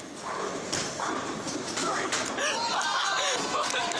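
Heavy thuds and knocks on the wooden floor of a bowling lane as a bowling ball is released, loud and close because they are picked up through the floor, with a voice shouting in the second half.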